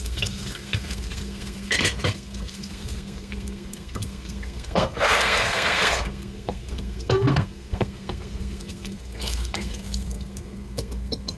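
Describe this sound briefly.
Bacon strips sizzling in a ceramic-coated frying pan, a steady hiss of fat, with scattered knocks and clicks of a utensil on the pan as the bacon is turned and lifted out.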